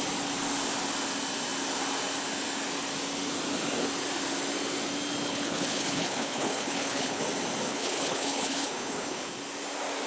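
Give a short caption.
Pressure washer running.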